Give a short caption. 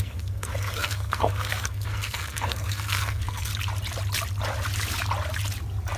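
Hands splashing and scooping through shallow muddy pond water: irregular splashes, with trickling and dripping between them.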